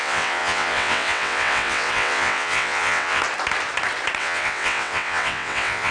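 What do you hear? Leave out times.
Audience applause, many hands clapping.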